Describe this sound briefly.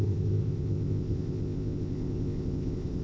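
A 2013 Ford Focus ST's 2.0-litre turbocharged four-cylinder idles steadily through a 2.5-inch Magnaflow exhaust, heard at the tailpipes, about a minute after a cold start.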